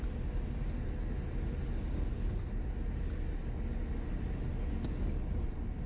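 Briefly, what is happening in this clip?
Ashok Leyland sleeper coach at highway speed, heard from inside the driver's cabin: the engine and road noise make a steady low drone with a faint steady whine.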